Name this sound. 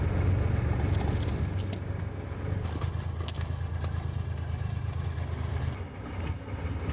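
tank engine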